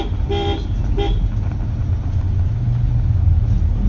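A vehicle horn beeps three times in quick succession, the middle beep the longest, over a steady low rumble of traffic that grows louder near the end.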